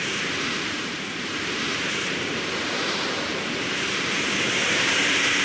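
Steady rushing noise of wind and water, with no tune or motor whine, slowly growing louder.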